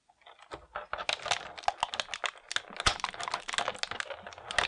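Clear plastic packaging tray crackling and clicking as fingers pry an action-figure backpack out of it: a dense run of sharp clicks and rustles starting about a second in.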